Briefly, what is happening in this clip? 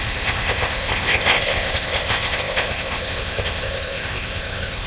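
Truck engines running steadily as a tracked recovery pickup tows a stuck Chevrolet Colorado backward through deep snow on a strap.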